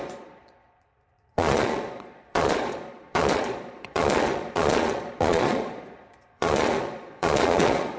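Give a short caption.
Glock 43 9mm subcompact pistol with a ported compensator fired in an indoor range, each shot ringing off the walls. About a dozen shots.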